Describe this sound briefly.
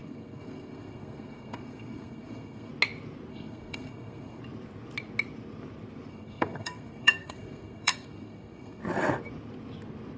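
Metal spoon clinking and tapping against a glass bowl and a glass jar at irregular intervals as a grated vegetable pickle is spooned into the jar, with a few softer scrapes in between.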